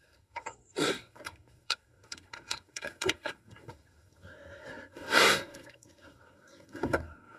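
Scattered clicks and metallic clinks of hand tools and fuel-line fittings being handled on a diesel high-pressure fuel pump, with a louder clatter about five and a half seconds in and a dull knock shortly after.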